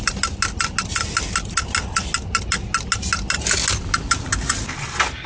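Low, steady car-cabin rumble with a quick, even ticking over it, about five or six ticks a second, which stops shortly before the end.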